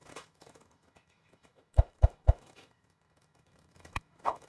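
A lull with a few sharp clicks: three in quick succession about two seconds in and another near the end.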